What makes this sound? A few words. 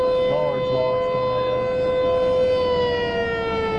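warning siren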